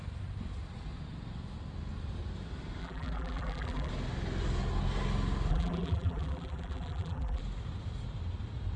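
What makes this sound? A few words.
traffic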